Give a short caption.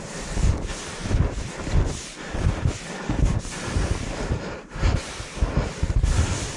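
Wind buffeting the microphone, with irregular rustling and rubbing noise.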